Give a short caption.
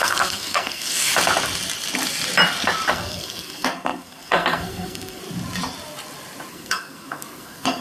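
A metal spatula scraping and clinking against a steel pan as freshly stir-fried vegetable upma is scooped out into a bowl.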